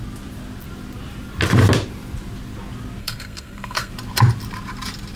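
Small handling sounds of wiring a screw terminal block: a short scuffing rustle about one and a half seconds in as a stripped wire is handled, then a few sharp, separate clicks of a screwdriver tip on the metal terminal screws.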